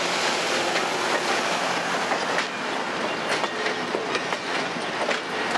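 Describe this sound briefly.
Passenger train coaches rolling past at close range: the steady noise of steel wheels running on the rails.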